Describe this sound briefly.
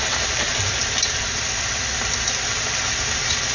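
Turkey and vegetable skillet sizzling steadily in a frying pan on the stove.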